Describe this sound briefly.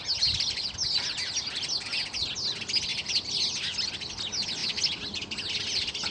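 Many small birds chirping together in a dense, continuous chorus of short overlapping calls.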